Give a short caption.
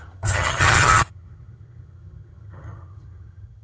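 Forceful, strained breaths of a man bench pressing a heavy barbell, in several noisy bursts.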